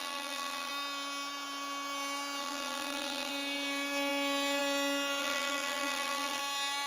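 Hand-held electric router with a round-nose bit running at a steady high whine while cutting a curved recess into wood.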